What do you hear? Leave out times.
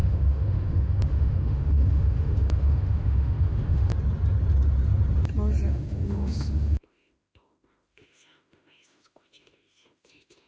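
Steady low rumble of a moving coach bus heard from inside the cabin.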